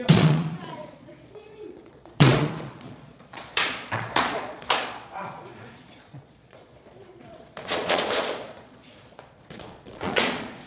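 Hard sparring sticks striking padded armour and masks in a stick-fighting bout: about ten sharp hits at uneven intervals, some coming in quick pairs.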